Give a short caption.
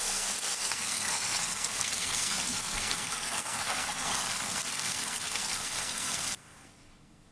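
Water running hard into a basin as hair dye is rinsed out.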